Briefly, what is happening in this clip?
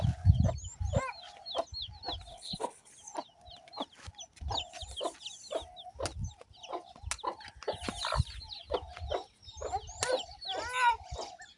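A brood of young chicks peeping constantly in short high chirps, over a mother hen's steady, repeated low clucking.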